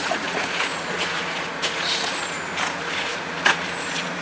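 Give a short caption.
Steady low engine-like hum in the background, with scattered clothing rustles and short handling knocks as a knitted cardigan is pulled on.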